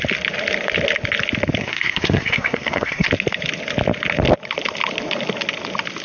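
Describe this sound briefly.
Underwater sound over a coral reef: a steady wash of water noise with many fast crackling clicks.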